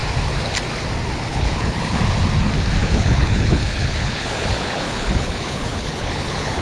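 Wind buffeting the microphone over the steady rushing splash of fountains in a pond.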